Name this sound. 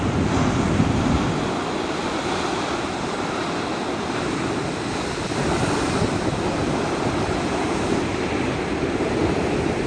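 ocean surf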